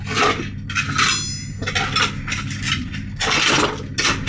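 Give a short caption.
A long metal rod clinking and scraping against broken concrete and rubble on a floor.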